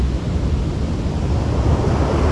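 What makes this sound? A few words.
ocean surf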